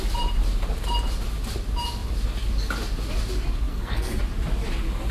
refrath, lustheide, billigmarkt, verkaufsraum
noch nicht auf der aktuellen google map- aber inzwischen errichtet - gebäude einer billigmarktkette - hier eine aufnahme aus dem verkaufsraum
soundmap nrw - social ambiences - sound in public spaces - in & outdoor nearfield recordings